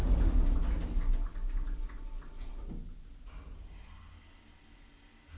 lippstadt, lippischer hof, elevator
the fascinating ans a little spooky sound of a hotel elevator driving up
soundmap nrw - social ambiences and topographic field recordings
29 September 2009, 18:56